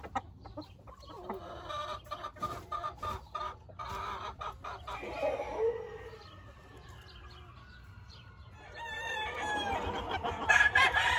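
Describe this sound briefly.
Gamefowl roosters crowing again and again, several calls overlapping, with clucking between bouts.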